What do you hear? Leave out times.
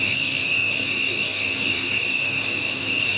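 Steady hum of a running fan, with a high, even whine held throughout.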